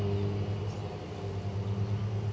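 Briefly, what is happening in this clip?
A steady low mechanical hum made of several fixed pitches, with wind buffeting the microphone and a few faint high bird chirps.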